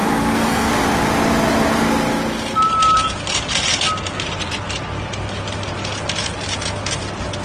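Subway platform noise with a steady hum from an R46 train standing at the station. About two and a half seconds in it gives way to street traffic with a low steady engine hum from a bus, two short beeps and scattered clatter.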